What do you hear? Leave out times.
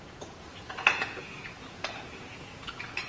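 Metal spoons and forks clicking and scraping against bowls as two people eat, in irregular small taps.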